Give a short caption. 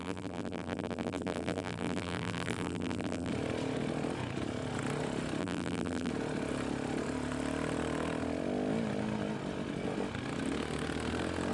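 Dirt bike engines running at trail-riding speed, their pitch rising and falling with throttle and gear changes.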